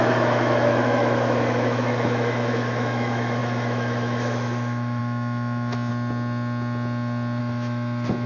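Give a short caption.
ProtoTrak TRM CNC bed mill's drive motors whining as its axes are jogged, over a steady electrical hum.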